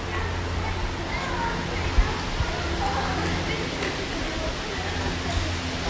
Kleiststrasse Mannheim - Kasimir Malewitsch eight red rectangles
before the rain
Mannheim, Germany, 30 July 2017